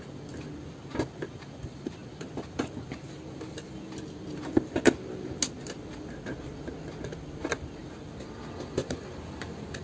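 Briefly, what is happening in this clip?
Irregular small clicks and taps of a screwdriver and fingers on a laptop motherboard and its metal heatsink-and-fan cooler as the cooler is unscrewed and lifted off. A few of the clicks are sharper and louder than the rest.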